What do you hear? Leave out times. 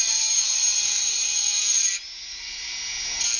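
Dremel rotary tool grinding through a safe combination dial's spindle to cut it to length, a steady high-pitched whine.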